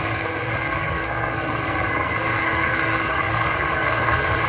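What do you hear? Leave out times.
Bizon ZO56 Super combine harvester running under load as it cuts triticale, a steady machine drone with several fixed humming tones.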